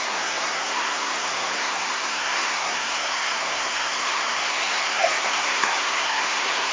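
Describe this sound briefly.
Small waves breaking and washing up a sandy beach, a steady hiss of surf.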